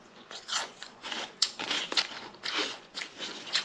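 Close-miked crunchy chewing of potato chips, the cheddar and sour cream kind, with sharp crunches two or three times a second.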